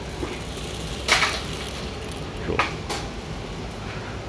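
ANYSORT VM764 color sorter running on mung beans: a steady machine hum with a few short hissing bursts, about one and two and a half seconds in.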